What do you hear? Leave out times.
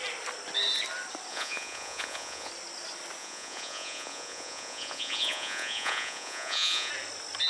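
Rural outdoor ambience: a steady high-pitched insect drone, with many short bird chirps scattered through it and now and then the light steps of someone walking on a dirt path.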